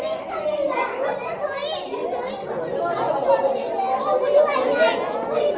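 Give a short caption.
A crowd of young children talking and calling out at once, many high-pitched voices overlapping throughout.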